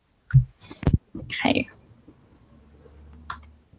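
A few faint clicks and knocks close to the microphone at a computer desk. The loudest is a sharp click about a second in, followed by a short breathy rustle and a last small tick near the end.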